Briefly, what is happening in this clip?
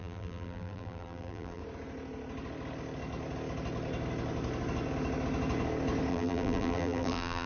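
Two-stroke chainsaw engine running, growing steadily louder.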